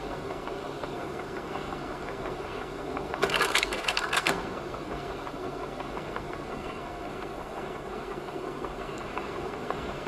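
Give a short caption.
Slide projector running, its fan and motor humming steadily.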